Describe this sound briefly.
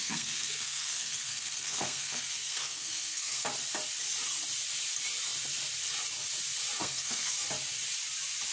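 Ridge gourd and potato pieces sizzling steadily in hot oil in a metal kadai.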